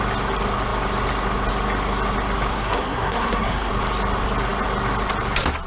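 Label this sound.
machinery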